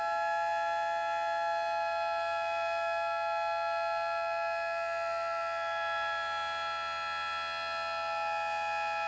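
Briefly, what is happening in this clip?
220 V AC industrial electric motor siren sounding a loud continuous tone.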